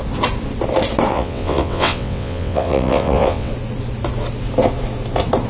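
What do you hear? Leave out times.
Small plastic Lego pieces being pressed onto the studs of a boat's deck and handled on a tabletop: irregular sharp clicks and light clatters, sometimes several in quick succession.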